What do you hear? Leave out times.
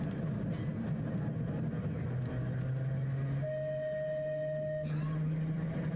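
Electric tram running along the line.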